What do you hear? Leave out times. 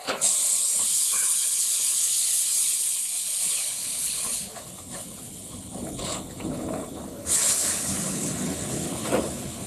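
Steam hissing from a 15-inch-gauge steam tank locomotive standing on a turntable; the hiss stops and starts a few times.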